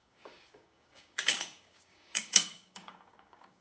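Metal-on-metal clanks and clinks as a steel shaft is seated in a six-jaw lathe chuck and the jaws are snugged up: a few sharp, briefly ringing knocks, the loudest about a second and a half and two seconds in, with lighter ticks between.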